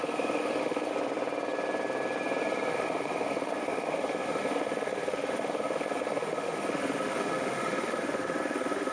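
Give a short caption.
Helicopter turbine engine and rotor running steadily as it comes down to land on glacier snow, with a high whine that sinks slightly in pitch.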